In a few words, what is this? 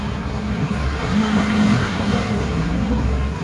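traffic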